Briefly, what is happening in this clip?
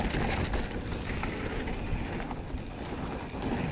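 Mountain bike riding fast down a rough trail: wind buffeting the microphone over the rattle and knocks of the bike and tyres on the ground.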